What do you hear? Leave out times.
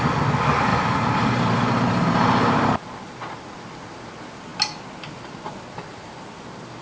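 Stiff plastic-bristle brush scrubbing rusty steel steelyard parts in a tub of liquid, in quick scratchy strokes with water swishing.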